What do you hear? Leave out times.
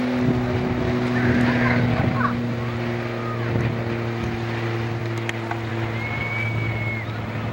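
A boat engine drones steadily, its pitch shifting slightly now and then, with wind on the microphone.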